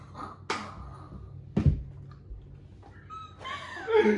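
Two people laughing hard in short breathy bursts, with a single thump about one and a half seconds in and louder voiced laughter near the end.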